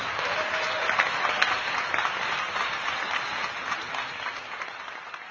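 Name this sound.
audience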